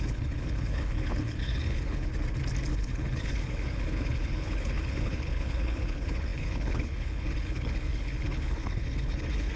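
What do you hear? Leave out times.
Toy RC pickup truck's electric drive motor and plastic gearing whining, with its tyres rumbling over a concrete path, heard from a camera mounted on the truck itself.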